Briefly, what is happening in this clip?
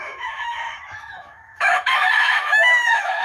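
Roosters crowing repeatedly, one crow after another.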